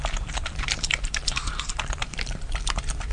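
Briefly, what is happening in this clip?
A person eating close to the microphone: chewing and biting, with scattered crunches and short clicks throughout.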